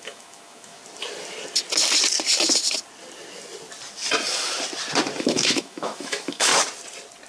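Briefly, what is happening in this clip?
Hands rummaging through polystyrene packing peanuts in a cardboard box, with packaged items being lifted out: irregular rustling and crinkling.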